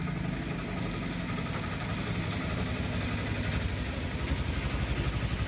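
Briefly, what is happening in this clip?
A motor vehicle engine idling with an even, rapid pulsing, growing steadily louder.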